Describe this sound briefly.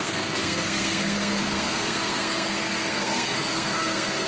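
CNC metal-spinning lathe running, its roller tool forming a spinning 1/8-inch aluminium blank over the mandrel: a steady machine drone.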